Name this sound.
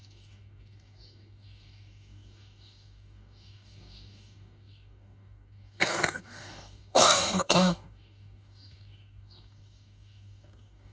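cough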